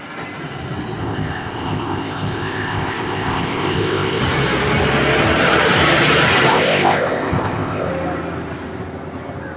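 A heavy, loaded goods truck driving past close by on the road. Its engine and tyre noise build up gradually, are loudest about six seconds in, then fade away.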